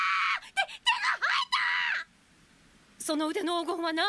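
Anime voice acting: a girl screams in one long high cry, then in several shorter shrieks. After a short lull, a lower, wavering yell begins near the end.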